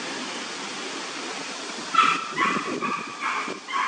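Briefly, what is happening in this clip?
An animal calling.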